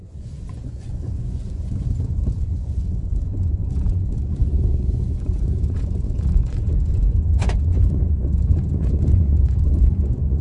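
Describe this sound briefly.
Car driving, heard from inside.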